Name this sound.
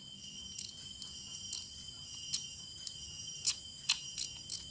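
fishing reel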